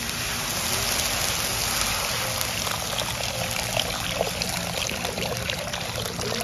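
Water pouring in a steady stream into a hot black iron kadai, splashing and hissing against the heated metal. It starts suddenly just after the start and keeps on evenly.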